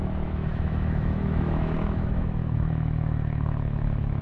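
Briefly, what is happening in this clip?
Yamaha XSR155's 155 cc single-cylinder engine running under way.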